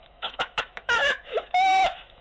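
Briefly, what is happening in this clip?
A boy laughing wildly in a deliberately hyena-like way: high-pitched shrieks that slide up and down, broken by fast, choppy cackles. It is loud enough to overload the microphone again and again.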